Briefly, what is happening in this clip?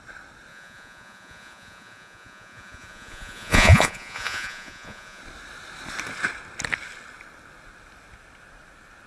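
Surf water splashing against a camera at the water's surface.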